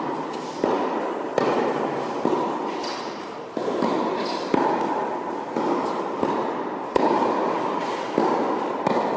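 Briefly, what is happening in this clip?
Tennis rally on an indoor hard court.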